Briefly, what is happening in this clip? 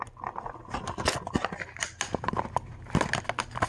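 Irregular crinkling, tearing and clicking as a Mini Brands capsule ball is unwrapped: its printed plastic wrappers are peeled and torn and the plastic shell is handled.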